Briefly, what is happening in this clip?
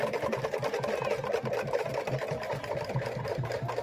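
Fast, unbroken percussion accompanying a traditional Tolai dance, with a steady drone of many voices beneath it.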